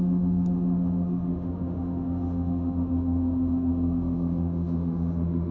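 Vehicle engine running with a steady low drone, heard from inside the cabin; its held hum shifts a little in pitch about halfway through.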